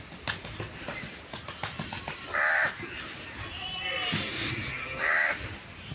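A crow cawing: three short, harsh caws, the last two about a second apart.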